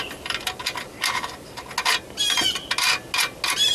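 Irregular small metallic clicks and clinks as a nut and element clamp are handled and threaded onto the heating element's terminal on the pot's metal mounting plate.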